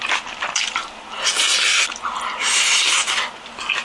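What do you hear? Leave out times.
Close-miked eating sounds: chewing and wet mouth clicks from mouthfuls of black-bean-sauce ganjjajang mixed with rice, in quick succession.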